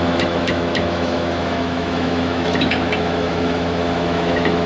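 Steady machine hum at an even level, with a few light metallic clicks in the first second and again about three seconds in as a new brake caliper is handled and fitted over its pads.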